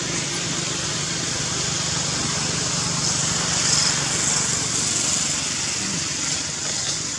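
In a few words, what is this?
engine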